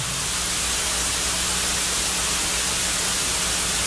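Steady even hiss from the sound system's noise floor, with a faint low steady hum underneath.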